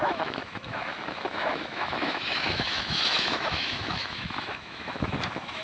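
Uneven crunching and scraping on packed snow: footsteps and the runners of a child's kicksled as it is towed along on a rope.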